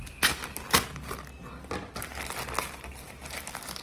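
Plastic courier mailer bag crinkling and being torn open by hand, in irregular crackles. Two loud sharp crackles come about half a second and a second in.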